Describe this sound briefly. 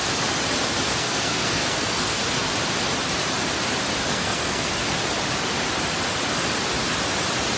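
Large waterfall: a steady rush of falling water, an even hiss that holds the same level throughout.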